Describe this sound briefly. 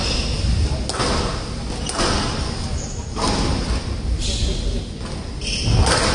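Squash rally.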